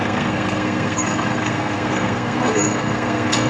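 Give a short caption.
Multi-spot wire-mesh welding machine running with a steady hum.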